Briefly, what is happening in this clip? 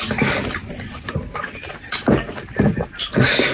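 A metal fork clicking and scraping against plastic food containers a handful of times as fruit is speared and dipped in ranch, with quiet chewing of watermelon and grapes between the clicks.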